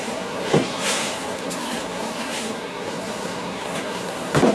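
Foam packing inserts and a cardboard shipping box being handled during unpacking: rustling and scraping, a short knock about a second in, and a louder thump near the end.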